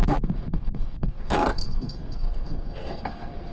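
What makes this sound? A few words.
hammer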